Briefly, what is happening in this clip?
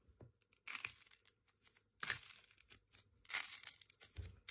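Hands squeezing teal squishy balls with a thin, wrinkled outer skin.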